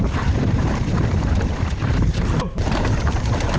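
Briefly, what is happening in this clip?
Wind buffeting the microphone of a camera on a mountain bike riding a rocky trail, with a steady rumble and frequent rattles and knocks from the bike over the ground.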